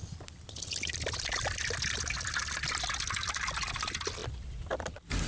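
Water pouring from a plastic jerrycan into a metal pan, a steady stream that stops abruptly about four and a half seconds in.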